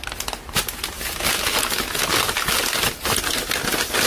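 Paper shopping bags rustling and crinkling as food packages are handled inside them, in irregular crackles that start about half a second in and grow louder.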